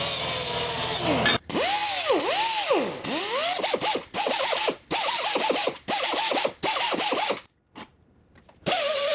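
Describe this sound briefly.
Handheld power tool working metal, run in spells.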